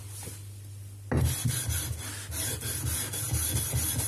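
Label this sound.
whetstone lapping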